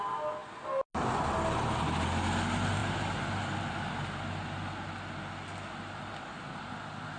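Ambulance van driving away along a narrow road. Its engine and tyre noise is loudest about one and a half seconds in and fades steadily as it recedes, with no siren sounding.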